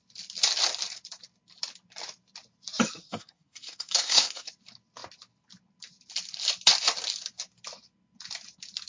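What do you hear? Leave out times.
Foil trading-card pack wrappers being torn open and crumpled by hand, in a long string of short, crackly rustles.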